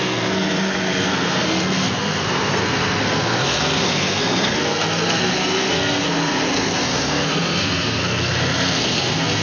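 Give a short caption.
Several demolition derby cars' engines revving up and down in long repeated rises and falls.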